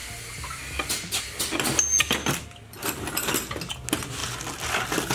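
Metal hand tools clattering and clinking in a cluttered tool cart as a hand rummages through them, a rapid run of short knocks over a steady low hum.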